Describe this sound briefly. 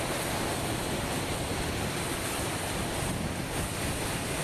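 Cyclone wind and heavy rain buffeting the phone's microphone.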